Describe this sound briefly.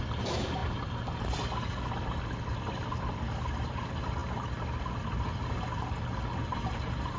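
Homemade vortex water fountain running: a steady trickle and splash of water over a low steady hum. A few brief clicks.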